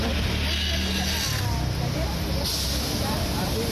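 Street traffic by the sidewalk: a steady low rumble of vehicles with background voices, broken by two spells of hiss, one about a second in and one starting about two-thirds of the way through.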